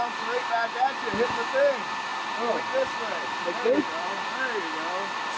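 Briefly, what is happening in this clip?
Sandblast cabinet in use: a steady hiss of compressed-air blasting inside the cabinet.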